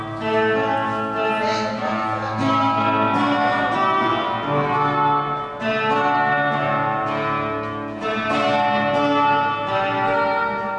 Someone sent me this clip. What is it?
Soundscapes > Urban
20251024 MetroEspanya Guitar Humans Nice
Guitar, Humans, Nice